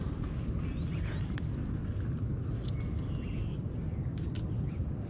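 Outdoor ambience: a steady high-pitched tone over a low rumble, with a few faint clicks.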